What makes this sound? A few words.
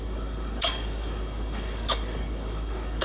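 clicks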